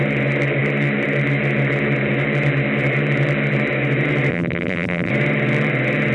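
HLY6 Y6 multicopter's electric motors and propellers running in flight, heard close up from the camera on board: a loud, steady hum of several even pitches.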